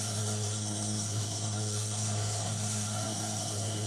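Zero-turn mower engine running steadily at constant throttle, an even hum with a high hiss over it.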